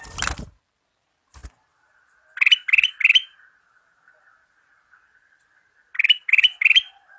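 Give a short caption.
Male ruby-throated bulbul (kutilang emas) singing in about six short bursts of quick, repeated chirpy notes with pauses between them.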